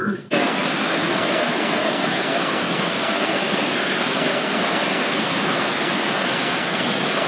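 Steady rushing-water din of an indoor water park, with slides and pools running, which starts abruptly about half a second in.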